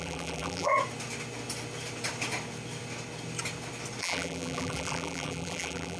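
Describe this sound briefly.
Short, high-pitched yelps from an animal, about fifteen of them at irregular spacing.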